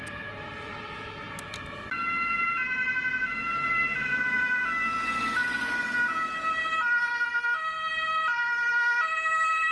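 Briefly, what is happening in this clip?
German two-tone emergency sirens (Martinshorn) on the fire engines, alternating between two pitches and fading as the trucks drive off.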